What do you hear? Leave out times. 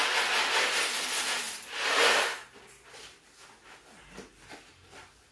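Dry macaroni poured from its cardboard box into a pot on the stove, a rattling hiss in two pours.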